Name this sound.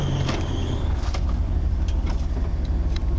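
pickup truck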